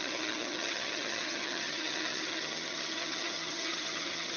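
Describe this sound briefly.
Countertop blender running steadily at speed, pureeing strawberries with yogurt, sugar and milk into a sauce.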